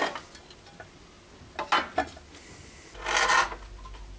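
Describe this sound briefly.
Hands working leather on a workbench: rubbing and pressing leather.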